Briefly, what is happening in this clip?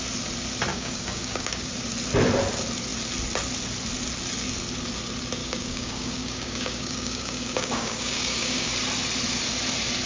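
Bell pepper pieces sizzling as they fry in oil in a nonstick pot, stirred with a silicone spatula, with a few sharp clicks as the spatula meets the pot.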